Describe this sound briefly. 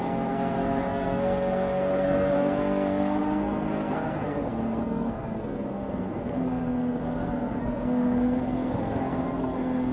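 BMW E30 325is race car's straight-six engine running hard at racing pace.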